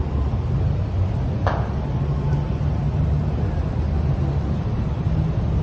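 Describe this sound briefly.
Road traffic of cars and SUVs passing through an intersection: a steady low rumble of engines and tyres on wet pavement.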